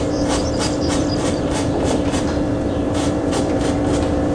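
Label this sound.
paintbrush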